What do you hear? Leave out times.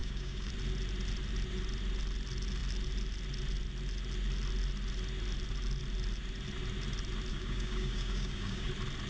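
Piston engine and propeller of a homebuilt Volksplane VP-2 running steadily in flight, a loud low rumble.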